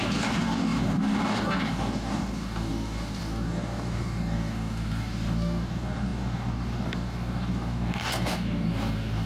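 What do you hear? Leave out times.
Kubota L3940 compact tractor's diesel engine running steadily as the tractor drives and works its front loader.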